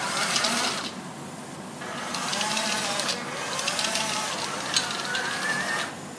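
A small robot's electric drive motors whining as it drives, in two spurts, a short one and then a longer one, with a hiss from the wheels; the motor pitch wavers up and down with speed and rises near the end.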